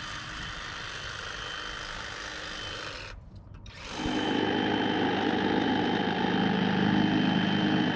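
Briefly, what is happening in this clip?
Ego battery-powered hedge trimmer running with a steady high whine.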